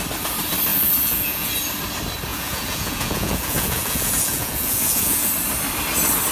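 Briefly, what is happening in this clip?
Freight cars of a mixed freight train rolling past close by.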